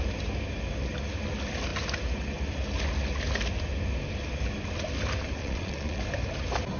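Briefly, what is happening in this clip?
A steady low roar runs throughout.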